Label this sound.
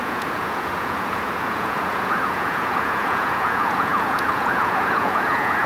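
siren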